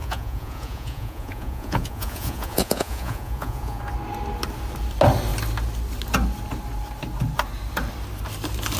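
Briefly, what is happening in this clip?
Handling noises of a wiring loom being fed through a car door's grommet and inner panel: intermittent rustling and scraping.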